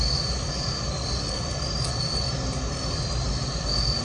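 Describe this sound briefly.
A cricket chirping steadily outdoors, a long run of short, high, evenly repeated chirps, over a low steady rumble.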